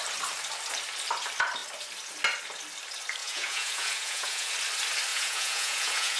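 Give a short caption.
Hot oil sizzling in a pot of fried onions, tomatoes and garlic-ginger paste as goat meat and marrow bones go in to brown.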